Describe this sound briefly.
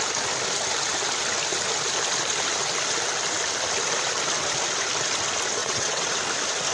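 Stream water flowing steadily over rocks in a small cascade, a constant rushing with no letup.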